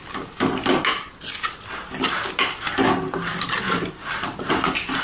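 Steel ladle stirring mango curry and freshly added coconut paste in a clay pot, scraping and knocking against the pot in quick, irregular strokes.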